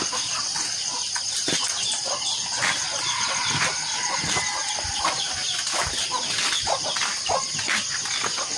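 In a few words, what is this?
rooster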